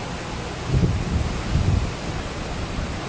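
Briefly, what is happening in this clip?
Heavy rain pouring steadily in a thunderstorm, a constant hiss, with low rumbles of thunder.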